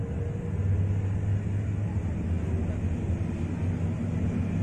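Hino RK8 R260 bus's diesel engine running with a steady low drone, heard from inside the bus.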